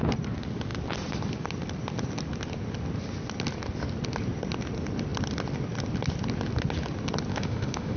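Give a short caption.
Wood campfire burning: a low, steady rush of flames with irregular sharp crackles and pops from the burning firewood.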